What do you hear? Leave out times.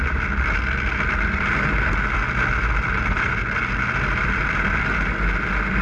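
Snowmobile running along at a steady speed. Its engine note slides down and back up a few times as the throttle eases and opens.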